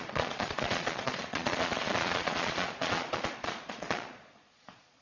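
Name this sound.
firecracker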